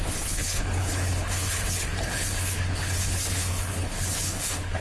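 A hand kneads crumbled chhena (fresh cottage cheese) with semolina on a plastic plate, making soft, irregular squishing and light scraping sounds over a steady low hum.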